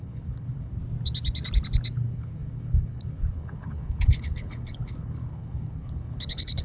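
Goldfinches calling: three short bursts of rapidly repeated high, twittering notes, about ten a second, each under a second long.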